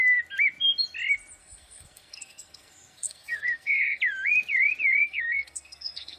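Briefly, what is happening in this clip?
Songbirds singing.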